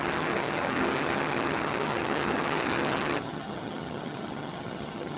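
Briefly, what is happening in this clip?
Muddy floodwater of a river in spate rushing past, a loud steady rush of water.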